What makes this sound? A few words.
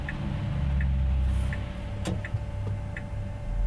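turn signal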